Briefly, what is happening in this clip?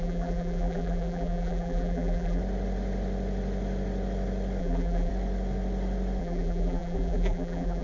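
Subaru Sambar kei truck's four-cylinder engine idling steadily with its deck lid open, as the cooling system is topped up and bled of air after a coolant leak repair.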